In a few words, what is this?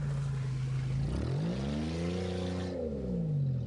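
car engine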